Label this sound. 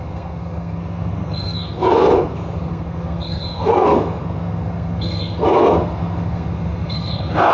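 crowd shout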